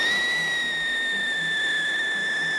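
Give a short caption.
Whistling spark fountain firework.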